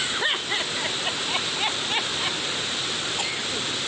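Heavy rain on the roof of a metal building: a steady, loud hiss with no let-up. Two sharp clicks and a few short bits of voice sound over it.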